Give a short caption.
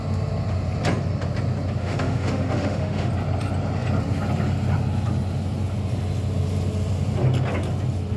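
Hitachi amphibious excavator's diesel engine running steadily under work as it swings the boom and digs with the bucket, with occasional sharp knocks.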